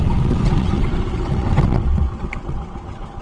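Golf cart driving over a grassy, bumpy trail: the cart's running drive and the knocks and rattles of its body over the ground. About two seconds in it suddenly gets much quieter as the cart slows.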